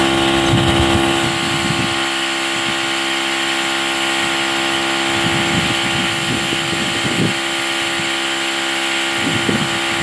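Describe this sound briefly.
A portable tire air compressor running steadily with a motor whine and hiss.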